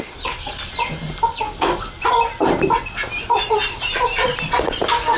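Chickens clucking: many short, repeated calls overlapping one another, with a few sharp knocks among them.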